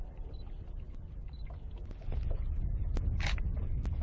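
Steady low rumble, louder from about halfway, with a few sharp clicks of a DSLR camera's shutter firing as photos are taken.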